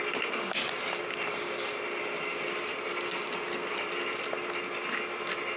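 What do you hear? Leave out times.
Small metal clicks and taps of a hex key and screwdriver working on the receiver of a GHK AKMS gas-blowback airsoft rifle, freeing the hop-up chamber.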